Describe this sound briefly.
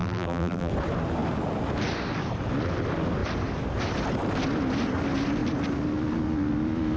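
Motocross bike engine running hard as it is raced around a dirt track, its pitch rising and falling with the throttle.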